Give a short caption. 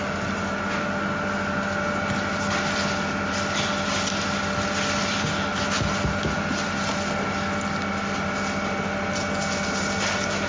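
Steady hum of bakery kitchen machinery, with a few tones held throughout, and now and then a sharp click or knock as a spatula, plastic tubs and a scale are handled on a stainless steel worktable.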